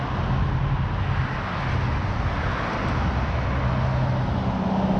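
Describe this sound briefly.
Road traffic: cars passing on a multi-lane road, with engine and tyre noise over a steady low rumble.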